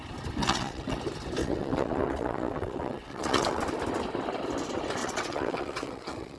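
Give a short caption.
Farm tractor's diesel engine running under load while it drags a plough and blade through soil.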